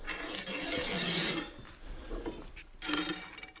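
Steel lock washer and nut scraping and clinking as they are slid onto a steel shaft: a scraping stretch in the first second and a half, then a few light clicks.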